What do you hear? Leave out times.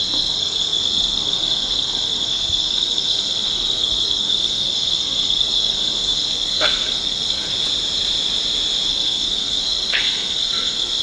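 Dense, steady insect chorus in tropical forest, a continuous high shrill band.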